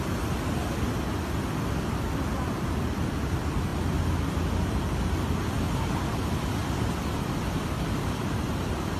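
Muddy floodwater surging and breaking in waves along a riverbank, a steady rushing noise with no let-up.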